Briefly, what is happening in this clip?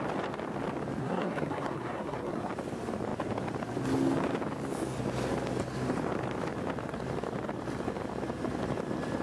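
Yamaha 80 hp outboard on a Fletcher GTO speedboat running at speed as the boat passes close.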